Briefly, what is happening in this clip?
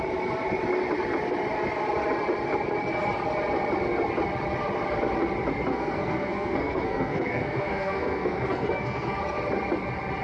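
A South Western Railway electric multiple-unit train running past close by.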